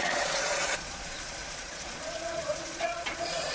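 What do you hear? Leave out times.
Cooking in a pressure cooker pot.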